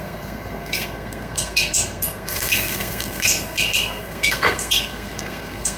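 Steel ladle and spoon clinking and scraping against a glass mixing bowl as hot oil is ladled into wheat flour and stirred in: a string of short, light clicks and scrapes, a dozen or so, irregularly spaced.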